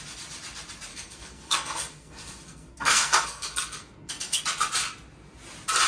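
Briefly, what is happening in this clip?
Hand trowel scraping and smoothing wet concrete in a floor patch: a series of short rasping strokes at irregular intervals.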